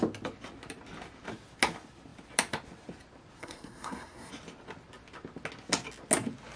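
Hands working at a doll's cardboard-and-plastic display box: rustling and scraping with scattered sharp clicks, the loudest about one and a half seconds in and again about five and a half seconds in.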